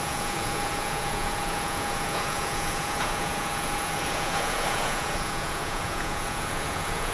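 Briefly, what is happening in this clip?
Jet aircraft engine noise: a steady, loud rush with a constant high whine.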